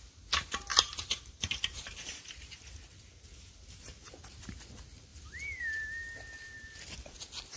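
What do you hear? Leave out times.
Crunching steps on snow-covered dry leaves, a quick run of sharp crackles.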